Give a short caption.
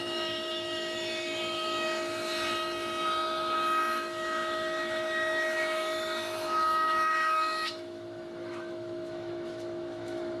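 A woodworking jointer running with a steady hum while a board is fed across its spinning cutterhead.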